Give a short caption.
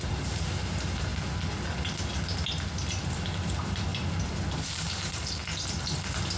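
Garlic and ginger frying in hot oil in a stainless steel wok.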